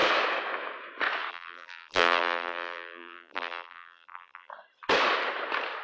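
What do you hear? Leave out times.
Aerial fireworks going off.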